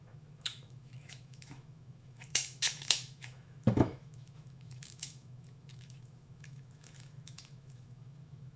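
Kitchen scissors cutting through a king crab leg shell, with three sharp crunching snips about two and a half to three seconds in and a heavier knock at about four seconds. Softer cracks follow as the shell is pulled apart by hand, over a low steady hum.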